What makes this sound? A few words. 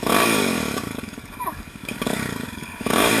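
motorcycle engine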